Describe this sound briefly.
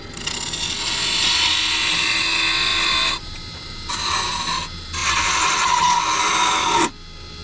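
Live oak top spinning on a wood lathe while a scraper is pressed against it.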